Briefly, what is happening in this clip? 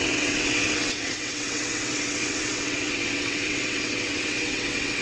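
XY-OQ-7000K two-deck napkin paper folding machine running steadily: a continuous mechanical running noise with a low steady hum.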